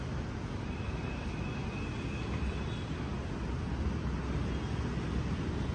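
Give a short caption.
Steady low rumble of road traffic with the general din of a busy station, no clear single source.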